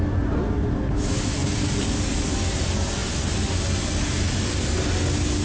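Compressed air hissing steadily from an air blow gun, starting abruptly about half a second in and cutting off suddenly near the end, over a steady low workshop hum.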